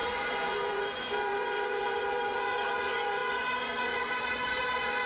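Many car horns held down together at several different pitches, a continuous chorus of celebratory honking from cars in a street motorcade. Some horns drop out and others join, so the mix of tones shifts a little over a second in and again later on.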